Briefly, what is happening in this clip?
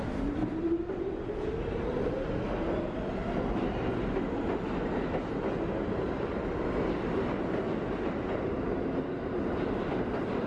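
R46 subway train pulling out of the station.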